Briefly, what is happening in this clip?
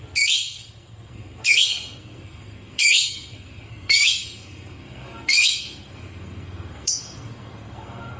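Fischer's lovebird giving a long, rapid chattering trill.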